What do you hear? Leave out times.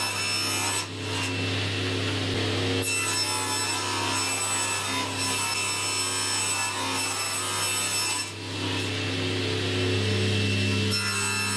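Table saw running and ripping laminate flooring board into strips, the blade cutting steadily under a constant motor hum, with a few brief dips in the cutting noise.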